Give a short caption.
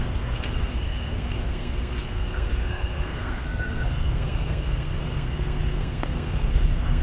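Crickets chirping in a steady high pulsing trill over a low steady hum, with a few faint light clicks.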